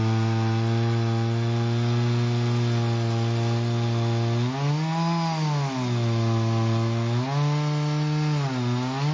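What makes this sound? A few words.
chainsaw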